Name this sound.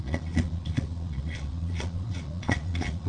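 wire brush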